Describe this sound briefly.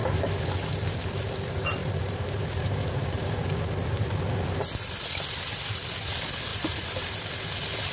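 Chopped garlic and shallots sizzling in hot oil in a non-stick wok, stirred with a spatula that gives a few light clicks.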